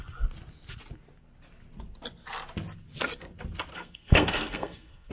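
A hotel room door being opened and let in, with scattered clicks and knocks and one loud thunk about four seconds in.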